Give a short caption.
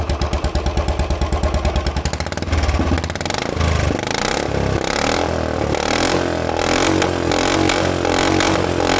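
Royal Enfield Bullet 350 ES single-cylinder engine running through a short open exhaust pipe instead of the stock silencer, really loud. It idles.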